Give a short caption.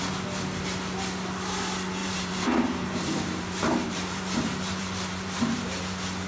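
Kitchen handling sounds as spice powder is added to a plastic bowl of raw chicken: light scraping and rustling over a steady hum, with a few short knocks.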